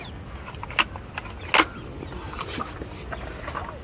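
Break-barrel air rifle being cocked and closed: three sharp metallic clicks about a second apart, the third the loudest.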